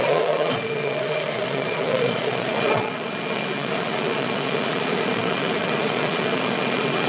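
Upright vacuum cleaner running steadily, with a single knock about two and a half seconds in.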